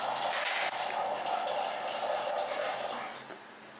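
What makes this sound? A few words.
sucking lime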